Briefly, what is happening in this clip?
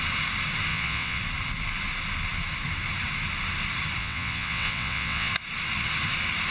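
Steady engine, tyre and wind noise of a car driving along a sealed country road, heard from a camera inside the car.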